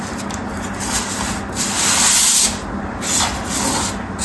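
Soft scraping rustle of kinetic sand being handled and cut with a craft knife, swelling to its loudest about two and a half seconds in, then a second, shorter rustle and a small click near the end.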